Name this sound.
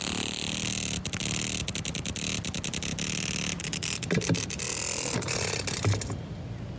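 cicada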